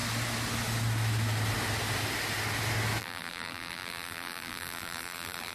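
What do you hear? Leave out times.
Steady low traffic rumble with wind noise.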